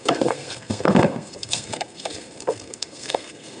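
Small plastic clicks and scrapes as a trim tool pries a wiring-harness retainer out of its mount in the engine bay, with a louder clack about a second in.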